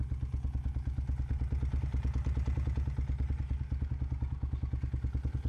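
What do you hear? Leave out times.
Yamaha motorcycle's single-cylinder four-stroke engine, just rebuilt with an HHM head and block, running on its first test start. It idles loudly and is blipped on the throttle several times.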